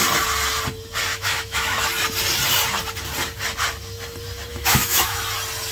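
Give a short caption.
Henry HVR200 620 W cylinder vacuum cleaner running with a steady motor whine and rushing suction. Its floor tool and hose scrape and knock against the floor as they are moved about.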